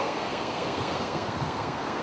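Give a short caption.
Small sea waves breaking and washing up onto a shell-covered beach.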